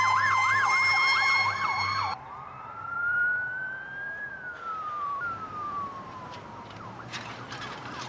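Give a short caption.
Several emergency-vehicle sirens wailing at once, their pitches sweeping slowly up and down and overlapping. They build into a fast yelp.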